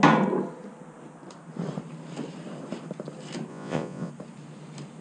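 Handling noises as paracord rigged through a pulley is pulled to work a kayak's manual anchor pole: a louder rustle about a quarter second in, then quieter rustles and light clicks.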